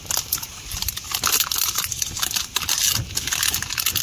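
Chocolate-bar wrapper crinkling as it is handled and opened: a run of small irregular crackles that grows busier from about a second in.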